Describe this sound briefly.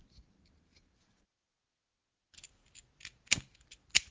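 BIC disposable lighter being flicked over and over, its thumbwheel scraping the flint in sharp clicks. The clicks come in irregular groups of several strikes.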